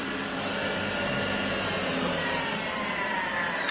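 Electric combination wood planer's cutter-head motor running steadily without load, driven through a variable-frequency inverter. Its whine slowly falls in pitch in the second half as the motor slows, and a single sharp click comes near the end.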